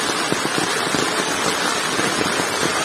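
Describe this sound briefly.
Heavy rain falling steadily, a dense crackle of many drops hitting a surface.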